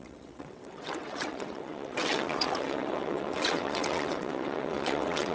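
Water lapping and splashing, quiet at first and louder from about two seconds in, with several sharp splashes.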